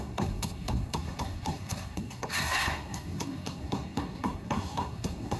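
Pestle pounding garlic, chili, sugar and MSG in a mortar for a sweet-and-sour fish-sauce dip, about four steady strikes a second, with a brief hiss about halfway through.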